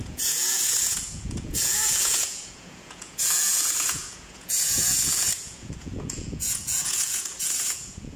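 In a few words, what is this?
impact wrench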